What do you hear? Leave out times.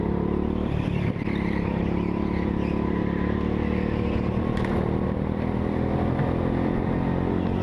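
Go-kart engine running hard under the onboard camera, its pitch rising and falling with the throttle through the corners, with short bursts of tyre squeal several times as the kart slides.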